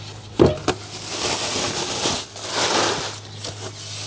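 A sharp knock as a tool or part is set down, then rustling of packing material as parts are unwrapped, over a faint low hum.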